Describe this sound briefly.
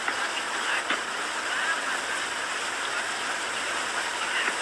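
Steady rushing background noise, with a few faint clicks scattered through it.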